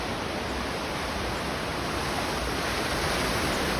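Ocean surf breaking around rocks and washing up the beach below: a steady rushing wash that swells a little about three seconds in.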